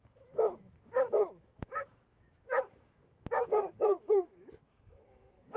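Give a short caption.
Boxer dog barking repeatedly at cattle across a gate, short sharp barks in irregular runs, some coming in quick doubles and triples.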